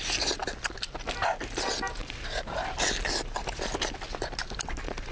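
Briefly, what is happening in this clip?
Biting into and chewing a large piece of roasted pork close to the microphone: many quick, irregular clicks and mouth sounds of chewing.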